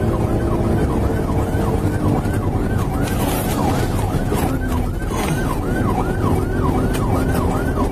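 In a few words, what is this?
siren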